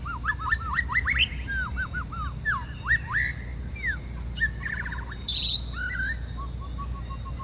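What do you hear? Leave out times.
White-rumped shama (murai batu) singing: quick, varied whistled phrases of rising and falling notes.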